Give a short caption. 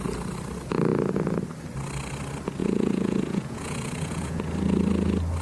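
Tabby cat purring steadily while being petted.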